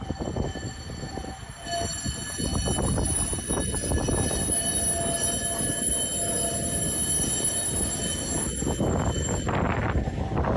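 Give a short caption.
Fukuram Liner low-floor tram running along curved track, its wheel rumble growing louder as it comes closer.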